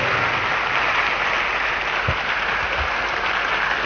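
A congregation applauding faintly, many people clapping steadily.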